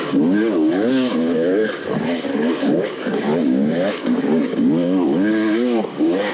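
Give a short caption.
Dirt bike engine revving up and down in quick swings as the throttle is worked on and off over rough trail, with short knocks and rattles from the bike in between.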